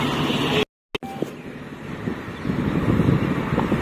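Open-air ground ambience with a steady background din. Just under a second in it cuts off abruptly into a brief total silence at a video edit, then comes back quieter and slowly rises.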